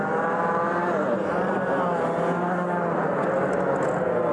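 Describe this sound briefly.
Racing kart engine running close to the microphone, its note rising and falling with the throttle as the kart goes off onto the grass.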